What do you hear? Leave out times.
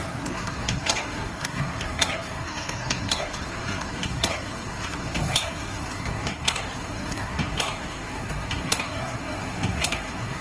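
Automatic camphor tablet press running, driven by a 1 HP electric motor.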